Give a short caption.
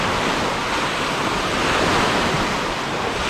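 Small surf breaking and washing up a sandy beach, with wind rumbling on the microphone.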